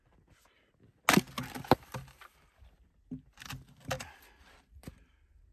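An axe blow into a knotty log on a chopping block: a heavy strike about a second in, then a sharp crack of wood, followed a couple of seconds later by smaller knocks and scrapes.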